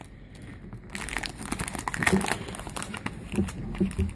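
Foil wrapper of a Pokémon XY base set booster pack crinkling as hands work at it, starting about a second in.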